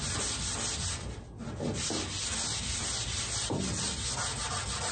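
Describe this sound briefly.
A red abrasive pad is rubbed by hand back and forth over a primered steel car fender in quick, even strokes.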